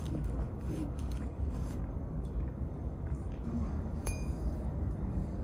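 Metal fork tapping and scraping on a ceramic plate while cutting a slice of pie, then a single sharper clink that rings briefly about four seconds in.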